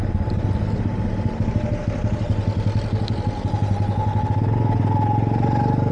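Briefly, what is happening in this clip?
Motorcycle engine running steadily while riding along a road, with a dense low drone of engine and road noise.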